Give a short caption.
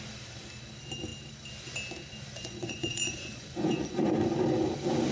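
Fingernails tapping a dimpled glass mug, about a dozen soft, irregular clicks, each with a short high ring.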